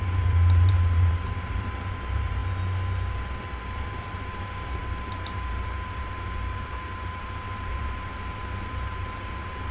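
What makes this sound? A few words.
computer mouse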